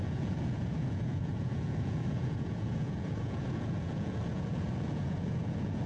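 Rocket engine firing on a static test stand: a loud, steady, deep rumbling roar that cuts off suddenly at the end.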